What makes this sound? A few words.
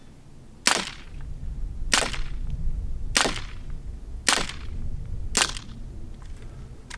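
air pistol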